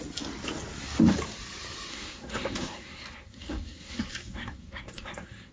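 A cat moving about on a wooden plank floor, with faint scuffs and small ticks, and one short low thump about half a second in.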